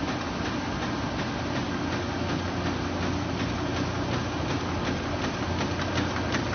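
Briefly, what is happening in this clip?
Mitsubishi Diamond 3000 four-colour sheet-fed offset printing press running in production: a steady mechanical hum with a fast, even clatter.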